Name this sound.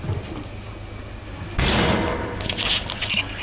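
oven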